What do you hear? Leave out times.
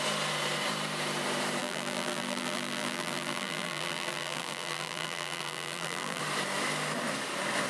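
2007 Kawasaki Ninja ZX-6R's 599 cc inline-four engine idling steadily just after starting.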